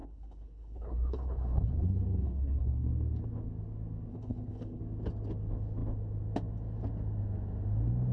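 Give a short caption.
Nissan GT-R R35's twin-turbo V6 heard from inside the cabin. It runs quietly.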